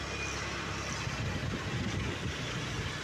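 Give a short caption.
A small vehicle engine runs steadily under road and traffic noise, as from a scooter being ridden.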